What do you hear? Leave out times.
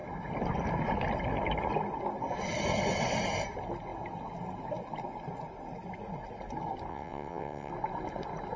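Scuba diver breathing through a regulator, heard muffled underwater.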